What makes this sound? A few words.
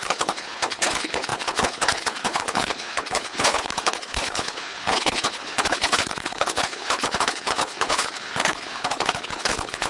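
firecrackers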